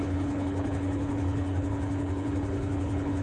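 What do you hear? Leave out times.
Single-seat amphibious gyroplane's Yamaha RX-1 four-cylinder four-stroke engine driving its pusher propeller, running steadily with a strong, even hum and the rotor turning.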